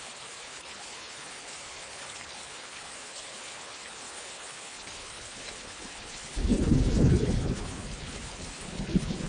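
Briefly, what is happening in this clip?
Thunderstorm: steady rain hiss.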